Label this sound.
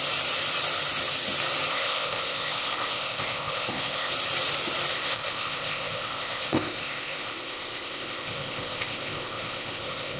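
frying food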